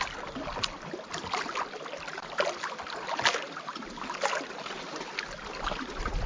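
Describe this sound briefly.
Water lapping and trickling against a small boat's hull.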